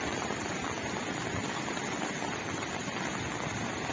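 Floodwater rushing through a street: a steady, even rush of water noise.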